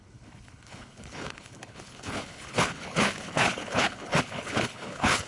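A woven sack being shaken out upside down, emptying dried brush onto the ground: a run of sharp rustling shakes, two to three a second. They start softly about a second in and grow loud in the second half, about seven strong shakes, then stop.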